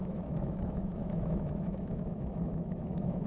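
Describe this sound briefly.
Mountain bike rolling fast over a loose gravel track: a steady rumble and hum from the knobby tyres on the stones.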